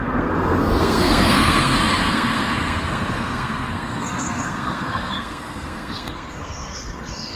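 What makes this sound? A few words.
car and birds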